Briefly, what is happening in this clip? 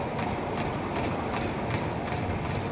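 Cars of a circular-track carnival ride running at speed, a steady loud rumble of wheels on the rails with a fast, even clatter running through it.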